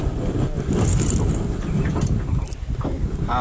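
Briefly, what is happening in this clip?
Irregular low rumble of wind buffeting the microphone.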